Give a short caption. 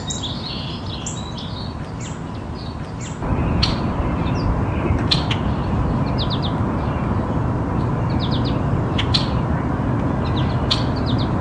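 Small songbirds calling.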